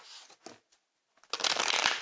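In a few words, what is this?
shuffling cards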